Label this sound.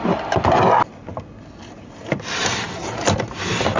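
small motor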